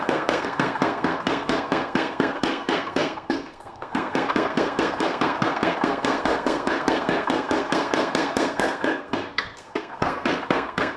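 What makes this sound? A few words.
power hammer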